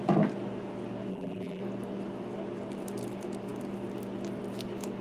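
Raw shrimp being peeled by hand, the shell crackling in faint, quick ticks over a steady low hum. Two short loud knocks about half a second apart come near the start.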